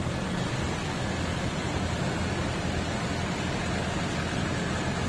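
A small rice mill running: the engine that drives it and the milling machinery make a loud, steady din with a low hum underneath. The sound cuts off suddenly near the end.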